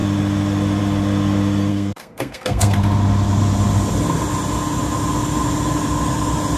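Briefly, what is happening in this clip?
Milling machine's electric motor and spindle running with a steady hum while a centre drill is fed into a cast iron axlebox block.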